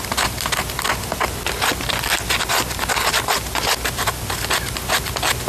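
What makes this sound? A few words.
knife scraping bark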